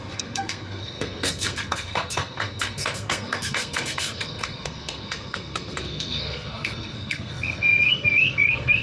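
Rapid light clicking and tapping of Shih Tzu puppies' claws and paws on a tiled floor as they scamper and play, densest in the first half. Near the end comes a quick run of about seven short high chirps.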